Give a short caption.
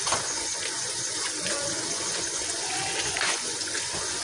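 Blended tomato, chilli, garlic and ginger masala sizzling and bubbling faintly in hot oil in a frying pan, with a few small pops.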